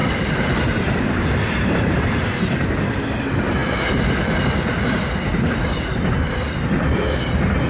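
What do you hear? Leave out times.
Container freight train passing close by at a steady speed: a continuous rumble and clatter of the wagons' wheels on the rails.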